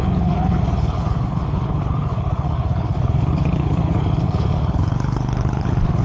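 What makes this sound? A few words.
motorcycle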